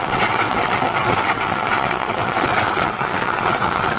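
Countertop blender running steadily at high speed, puréeing strawberries, dates, seeds and water into a smooth juice.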